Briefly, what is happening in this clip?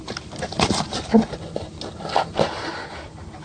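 Cardboard box and styrofoam packing insert being worked loose by hand: a string of scrapes, crackles and knocks.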